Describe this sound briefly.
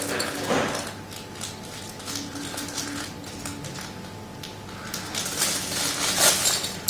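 Soft rustling and crinkling of a baby's play mat and fabric toys as a baby moves about on it on all fours, with scattered light taps.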